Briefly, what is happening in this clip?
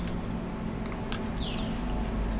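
Small wet smacks and clicks from chewing and sucking the stringy pulp of a ripe palmyra palm (tala) fruit, scattered irregularly.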